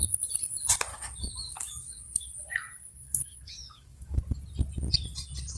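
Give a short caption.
Scattered clicks and scrapes of hands pressing soil and small stones around coconut palms in a clay bonsai pot, with birds chirping in the background.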